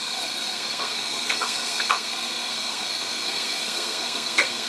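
SMD hot-air rework station blower running steadily, a constant hiss of hot air with a faint high whine, as it heats a TVS diode on a hard-disk circuit board to melt its solder. A few faint light ticks sound over it.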